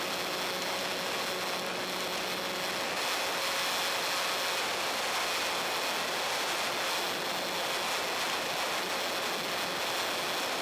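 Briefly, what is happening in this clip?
Electric motor and propeller of a radio-controlled model plane, heard up close from a camera mounted on it, over a rush of air.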